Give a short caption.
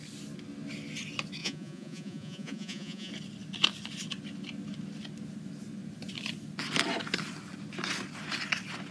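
Trading cards handled and flipped one after another, each giving a short crisp click or snap as it slides off the stack.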